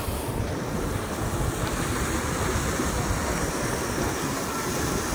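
Steady wind rushing and buffeting on the microphone, over faint open-air street ambience. The sound drops out completely for a moment near the end at a cut.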